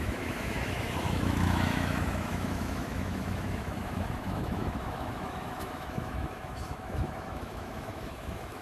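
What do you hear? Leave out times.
Road traffic heard while moving along a city street: a steady rumble of engines and tyres.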